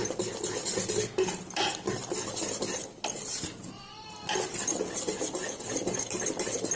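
Wire whisk beating wet wheat-flour batter in a stainless steel bowl: rapid clicking and scraping of the tines against the metal with a wet slapping, pausing briefly about three seconds in.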